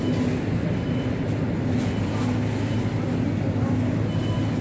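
Steady low mechanical hum of supermarket refrigeration, with a few faint steady tones over it.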